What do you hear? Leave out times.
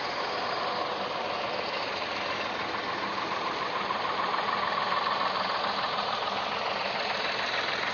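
Engines of a line of vintage farm tractors running steadily as they drive past one after another.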